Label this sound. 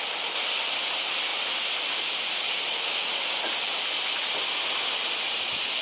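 insects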